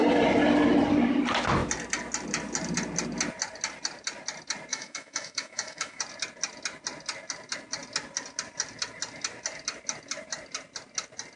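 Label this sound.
oven timer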